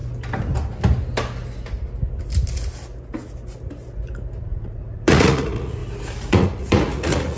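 Oven door opened and a metal half sheet pan of cookie dough slid onto the oven rack, with two sharp metal clanks a little past the middle, over a steady low hum. A steady rushing noise sets in suddenly about halfway through.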